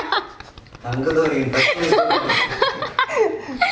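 Several people laughing together, with a few words among the laughter and a brief lull about a second in.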